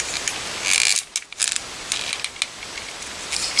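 Plastic parts of a Transformers Voyager Battle Blades Optimus Prime action figure being handled and pressed into place: a short rustle about a second in, then a few sharp clicks.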